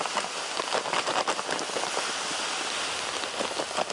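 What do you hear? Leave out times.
Pelleted chicken feed pouring from a feed bag into a plastic 5-gallon bucket: a continuous rattling hiss of pellets falling onto plastic and onto the growing pile.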